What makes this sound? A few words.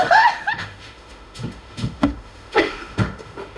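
laughter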